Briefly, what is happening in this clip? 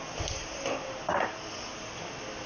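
A few light clinks and knocks of kitchen utensils against a cooking pot.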